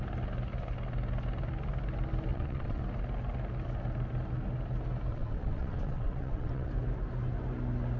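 Helicopter flying nearby, a steady unbroken drone.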